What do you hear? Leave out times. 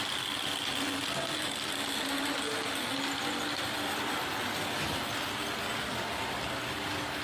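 Toy train running on its track.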